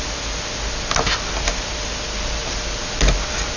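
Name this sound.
computer keyboard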